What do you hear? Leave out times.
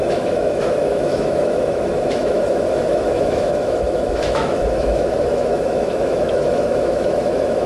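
Battered pork pieces deep-frying in a wok of hot oil: a steady sizzle with crackling and a few sharp pops.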